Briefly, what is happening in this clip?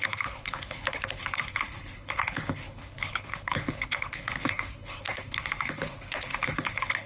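Continuous fast typing on a VGN N75 75% mechanical keyboard: a dense, irregular run of key clacks from VGN tactile switches under double-shot PBT keycaps, in a gasket-mounted board dampened with foam and silicone.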